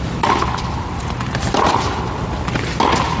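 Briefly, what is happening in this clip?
Tennis rally: a ball struck back and forth by racquets.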